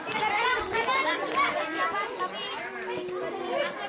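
Many children's voices talking and calling over one another at once: the lively chatter of a crowd of schoolchildren.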